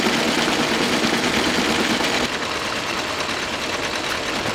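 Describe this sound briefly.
Toko 810 small offset printing press running, a fast, even mechanical clatter as it feeds and prints sheet after sheet.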